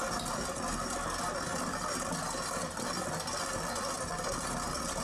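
Steel ladle stirring sugar into water in a stainless-steel saucepan, a steady swishing with light scrapes of metal on metal, over a constant rushing noise, while the sugar dissolves into syrup.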